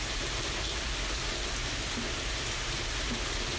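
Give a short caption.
A steady, even hiss of background noise, like rain, with a few faint scattered ticks.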